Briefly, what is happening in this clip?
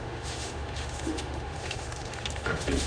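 A wooden spoon stirring a thick, creamy chicken and vegetable filling in a steel skillet: soft wet squelches with a few light taps and scrapes against the pan.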